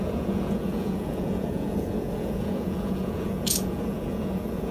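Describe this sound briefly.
Light metallic clinks and taps of steel guillotine-tool parts being handled and set in place, steel against steel.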